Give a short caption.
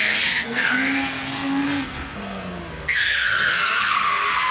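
Cars drifting: engines revving up and down under loud, wavering tyre squeal as the cars slide through corners.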